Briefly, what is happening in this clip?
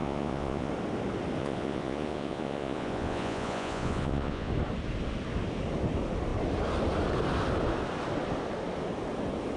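Ocean surf breaking and washing on a beach, with wind rumbling on the microphone.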